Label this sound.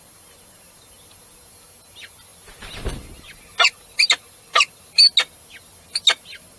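peregrine falcon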